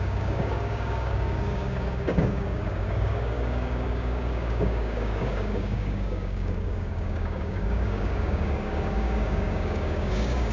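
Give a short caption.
Heavy-equipment diesel engine running steadily, its note drifting up and down.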